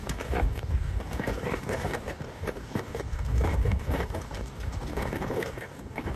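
Footsteps on a cobblestone street, an uneven series of short knocks, over a low rumble of wind and handling on the microphone.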